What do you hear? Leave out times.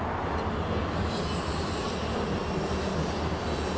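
Steady city street traffic.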